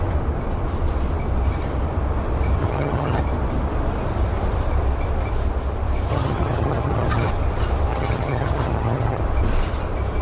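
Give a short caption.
Cabin noise inside a city bus driving through a transit tunnel: a steady low rumble of the drivetrain and road, with scattered clicks.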